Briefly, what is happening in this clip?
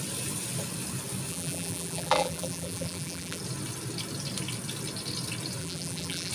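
Sliced onion, garlic and ginger sizzling in oil in a wok, with a steady hiss. A metal spatula scrapes and clacks against the wok in irregular bursts as they are stir-fried.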